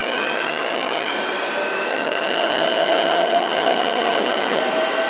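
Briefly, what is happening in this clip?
Ohmi Railway 800 series electric train (ex-Seibu 401 series) pulling away, its traction motor and gear whine rising in pitch in several steps as it gathers speed.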